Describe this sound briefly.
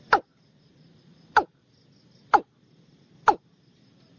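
Watercock calling.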